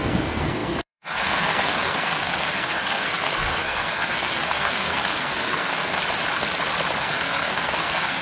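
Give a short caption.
Steady rush of a jungle stream and waterfall flowing over rock.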